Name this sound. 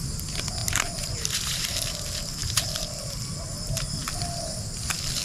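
animal call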